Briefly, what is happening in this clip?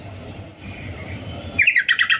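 Female yellow-vented bulbul (trucukan) calling to a male.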